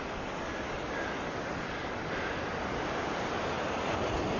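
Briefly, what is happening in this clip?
Surf washing onto a sandy beach, with wind on the microphone.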